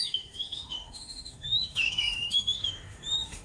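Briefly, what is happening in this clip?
Babblers (the birds known as seven sisters) calling in a dense run of short, high chirps. The caged chicks gape and beg as the adults feed them.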